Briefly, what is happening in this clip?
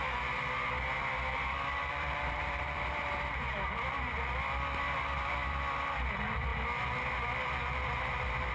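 Off-road race vehicle's engine running hard, heard from inside the cockpit. The pitch drops and climbs again several times as the driver lifts off and gets back on the throttle, over constant road and wind noise.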